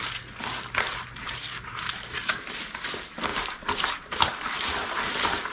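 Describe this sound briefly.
Rubber-gloved hands rubbing thick red pepper kimchi seasoning between the leaves of salted napa cabbage in a plastic basin: irregular rustling and crinkling throughout.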